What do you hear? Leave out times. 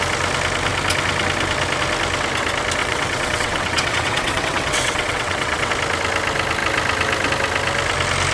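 Tractor engine running steadily at idle with a knocking beat, its pitch slowly wavering up and down. A few faint clicks sound over it.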